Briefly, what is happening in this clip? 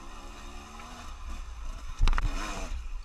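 Enduro dirt bike engine heard from on the bike, revving up and down in short bursts as it is ridden over rough ground.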